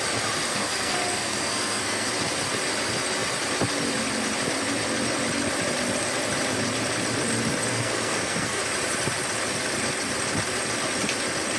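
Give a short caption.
Metal lathe running steadily while its cutting tool faces a spinning metal workpiece, throwing off curled chips.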